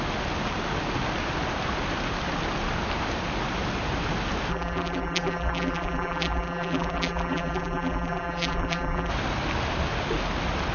양재천, 장마철 비온 뒤 물이 불었을 때의 소리.
Yangjaecheon Stream, monsoon season. flowing water